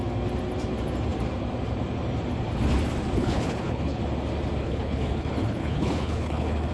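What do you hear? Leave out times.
Scania N94UB OmniCity single-deck bus on the move, heard from inside the passenger saloon.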